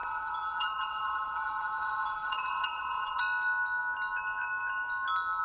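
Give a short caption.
Chimes ringing: several long held tones overlap, with short higher plinks scattered over them.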